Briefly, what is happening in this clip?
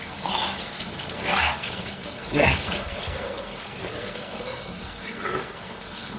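Cold water from an overhead rain shower spraying steadily onto a person's head and body and splashing on the shower floor. Over it come several sharp breaths and short exclamations, reactions to the cold water.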